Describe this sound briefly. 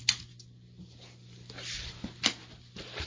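Handling noises: scattered sharp clicks and knocks with light rustling as someone fiddles with an aquarium light's plug and timer, over a steady low hum.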